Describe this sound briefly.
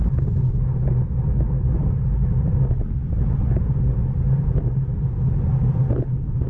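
Steady wind rush and low road rumble from a racing bicycle moving at speed, heavy on the microphone.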